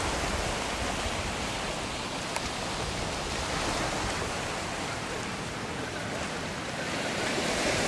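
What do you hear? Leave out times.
Sea surf breaking and washing up a sandy beach, swelling and ebbing in slow surges.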